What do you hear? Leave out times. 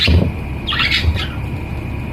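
Pet budgerigar chirping in short bursts of rapid, high twittering, with a couple of soft knocks later on.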